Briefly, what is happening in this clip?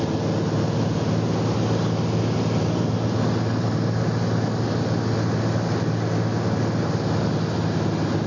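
Single-engine light aircraft's piston engine and propeller drone heard from inside the cockpit, running steadily with wind rush, as the plane descends on approach to land.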